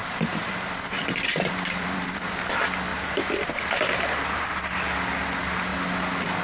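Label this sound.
toy shovel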